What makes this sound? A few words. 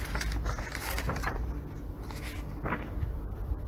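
room noise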